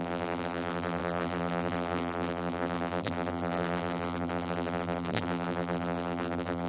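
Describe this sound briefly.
Steady rush of river water pouring over a low dam, with a few short sharp knocks.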